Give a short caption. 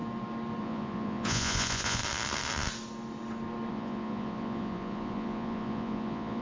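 MIG welder crackling as short welds are laid on sheet-metal car floor and trunk panels.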